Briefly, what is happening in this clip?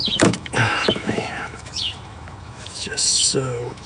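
Hands and a pry tool working around plastic engine-bay parts and a rubber PCV hose: scattered clicks and scrapes.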